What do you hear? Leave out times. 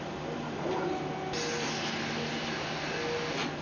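Steady mechanical hum with a noisy background, scattered short tones and a few sharp clicks.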